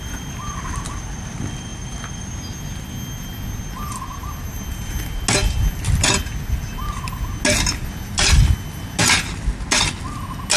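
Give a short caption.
Long-handled garden hoe chopping into soil.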